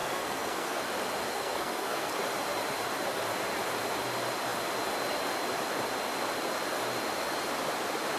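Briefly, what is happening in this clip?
Steady rush of flowing river water, with a thin, steady high whine above it.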